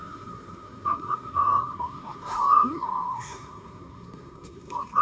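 Whistling: long, mostly level notes that slide up and down a little, with a fainter low steady tone joining about four and a half seconds in.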